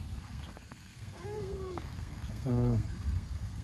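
A small child's short wordless vocalization, wavering in pitch, about one and a half seconds in, then a brief low hum-like voice sound near three seconds, the loudest moment, over a steady low rumble of wind on the microphone.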